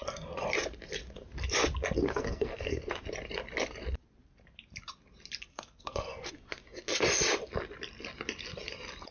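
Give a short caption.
Close-miked chewing, crunching and wet mouth sounds of someone eating, made of many quick clicks and crackles.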